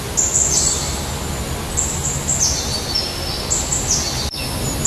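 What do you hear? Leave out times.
Small songbirds singing.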